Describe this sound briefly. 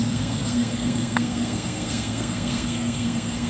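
Open-field ambience dominated by a low, steady hum from a distant engine.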